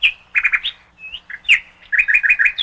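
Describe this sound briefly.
A small bird chirping.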